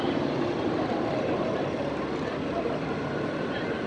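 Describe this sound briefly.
Steady rumble of city street traffic and idling vehicles.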